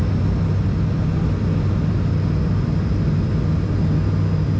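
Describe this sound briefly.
Cabin noise of an ATR 42-600 twin turboprop on final approach: the steady, loud hum and drone of the propellers and engines.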